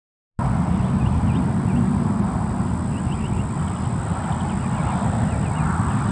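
After about half a second of silence, outdoor ambience comes in: wind rumbling on the microphone, with faint bird chirps.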